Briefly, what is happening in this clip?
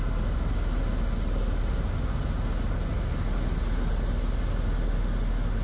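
Helicopter in flight: the steady, loud drone of the turbine and rotor.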